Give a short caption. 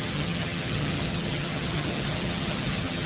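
Steady, loud rush of whitewater rapids, with a low rumble of wind on the microphone.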